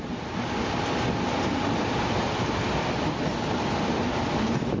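Mumbai suburban electric local train running, heard inside the passenger coach: a steady noise of wheels on track and the rattling coach, with a faint steady whine underneath.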